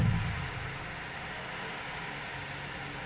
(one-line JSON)
{"title": "Trieste. Railway bridge steps - Trieste. Railway bridge steps 2", "description": "More steps over the railway bridge (contact microphone)", "latitude": "45.67", "longitude": "13.76", "altitude": "7", "timezone": "Europe/Berlin"}